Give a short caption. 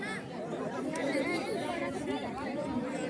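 Crowd of spectators chattering: many overlapping voices at once.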